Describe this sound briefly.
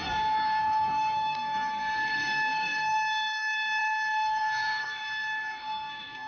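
Federal Signal 2001-SRNB outdoor warning siren sounding a steady high-pitched tone for a tornado warning, rising and falling in loudness as its horn rotates.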